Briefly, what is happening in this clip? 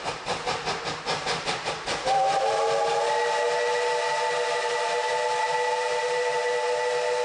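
Baldwin 4-6-0 narrow-gauge steam locomotive No. 190 working under load with a steady exhaust chuff.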